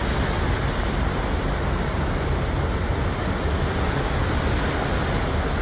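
Steady rush of wind and water with a low rumble underneath, heard from the open deck of a ferry under way.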